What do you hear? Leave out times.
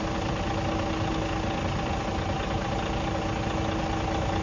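Mercedes-Benz Travego coach's diesel engine idling steadily, close up at the open engine bay, with a constant whine running over the engine note.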